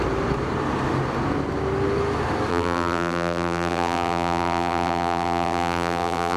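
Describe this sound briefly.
1997 Ford LNT8000 vacuum truck running with a loud, steady low rumble.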